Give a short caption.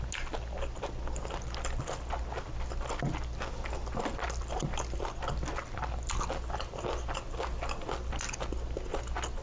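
Close-up eating sounds: biting and chewing of a spicy stir-fried seafood dish with rice, full of small crunching clicks.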